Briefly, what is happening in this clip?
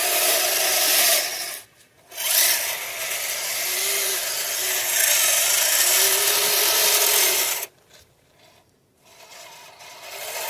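Dual 380 electric motors and gear drive of a Kyosho Blizzard RC tracked snow vehicle whining and rasping as it pushes its plow blade through snow, the whine rising and falling with the throttle.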